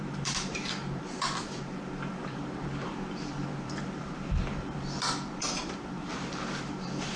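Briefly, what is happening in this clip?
Metal fork clicking and scraping against a ceramic plate while scooping food: several sharp clicks at irregular intervals.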